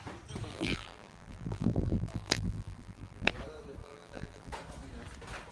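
Handling noise of a hand-held phone being moved about: low rubbing and rumbling on the microphone, two sharp clicks about a second apart, and faint voices in the background.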